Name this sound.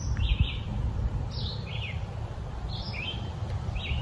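bird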